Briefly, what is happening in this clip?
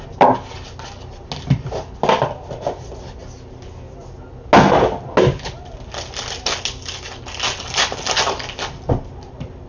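Trading cards, a card box and packs handled on a table: a few sharp knocks and clicks.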